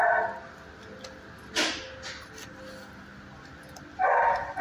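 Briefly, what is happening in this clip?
Dog barking in short single barks.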